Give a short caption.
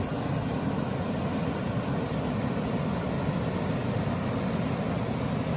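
Carter Falls, a waterfall in heavy, muddy flow, cascading down sloping rock ledges into a pool: a deep, steady rush of water that never breaks or changes.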